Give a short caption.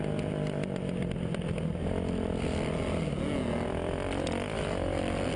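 Kawasaki KX450F dirt bike's single-cylinder four-stroke engine at race pace, its revs rising and falling with throttle and gear changes.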